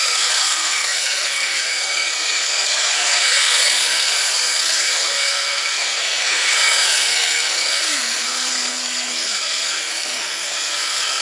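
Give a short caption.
Tamiya TT-01 radio-controlled car's brushed Light-Tune electric motor and drivetrain whining at a steady high pitch, with tyre hiss on concrete.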